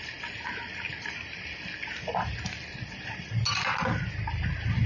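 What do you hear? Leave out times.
Sugar syrup bubbling softly around gulab jamuns in a steel pot.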